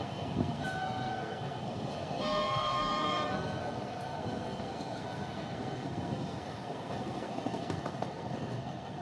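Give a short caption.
Coaches of an Indian Railways express train passing at speed: the steady rumble and rattle of wheels on rail.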